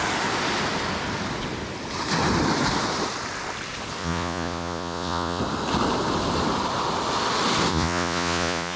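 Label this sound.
ocean waves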